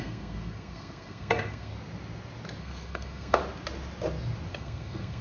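A few separate sharp clicks and knocks as a laptop motherboard and a small hand tool are handled and the board is turned over on a silicone repair mat, over a low steady hum.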